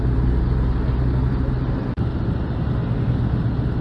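Steady low drone of a river cruise ship's engines running, with a very brief dropout about two seconds in.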